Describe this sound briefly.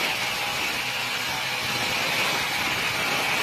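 Automatic sawmill machine running steadily as its circular saw blade cuts a log fed between toothed feed rollers, an even, unbroken whirring noise.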